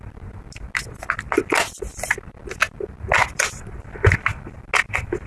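Plastic housing of a Jio Phone F220B being pried apart with a thin tool: an irregular string of sharp clicks and snaps as the case clips let go, the loudest about three seconds in and near the end.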